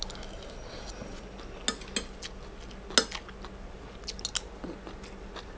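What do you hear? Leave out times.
A person chewing a mouthful of rice and fried fish close to a clip-on microphone. A few sharp clicks are scattered through it.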